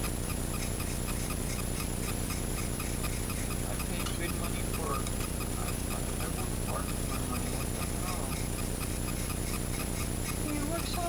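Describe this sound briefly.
Clockwork motor of a small wind-up toy ticking at a rapid, even rate.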